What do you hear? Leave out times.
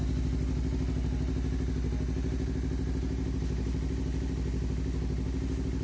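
Honda CBR250RR's parallel-twin engine idling steadily through a Prospeed Viper full-system aftermarket exhaust, a loud, even note with no revving.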